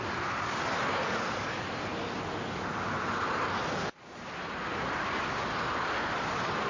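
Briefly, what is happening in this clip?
Scania truck engine running with road noise at steady speed, a low engine hum under a hiss of tyres and wind.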